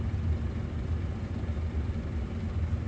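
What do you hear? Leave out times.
Scania K270UB bus's rear-mounted diesel engine idling steadily, heard from inside the saloon.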